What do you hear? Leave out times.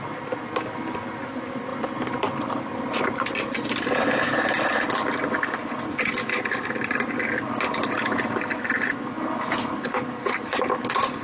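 Irregular clicks, knocks and light clinks from a thermal receipt printer being taken apart by hand: plastic case parts and the metal print mechanism being handled, and wire connectors being worked loose from the circuit board. A faint steady hum runs underneath.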